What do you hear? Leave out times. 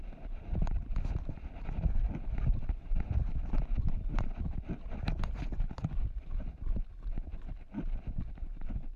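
A runner's footfalls on a dirt forest trail: quick, rhythmic thuds at a running pace over a steady low rumble.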